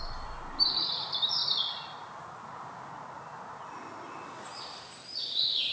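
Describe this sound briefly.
Songbirds singing.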